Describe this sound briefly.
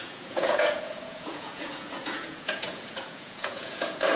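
Canary bathing in a clip-on plastic bird bath: faint, irregular splashes and ticks as water is flicked against the clear plastic hood.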